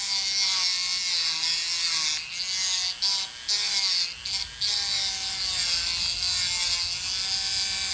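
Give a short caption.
Dremel rotary tool running at high speed, its cutting wheel grinding in bursts against the steel outer race of a crankshaft bearing.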